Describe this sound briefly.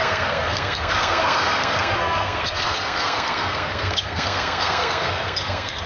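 Arena crowd murmur during live play, with a basketball being dribbled on the hardwood court in scattered sharp bounces.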